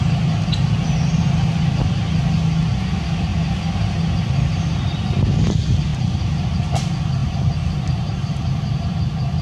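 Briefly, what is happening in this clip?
A steady low mechanical drone, like an engine running.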